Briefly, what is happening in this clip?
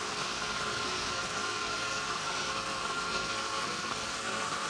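Race powerboat's engine running steadily at speed, heard from on board over a constant rushing noise.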